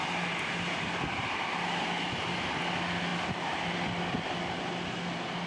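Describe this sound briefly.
Four-engine Airbus A340 jet taxiing at low power, its engines giving a steady rush with a low hum beneath.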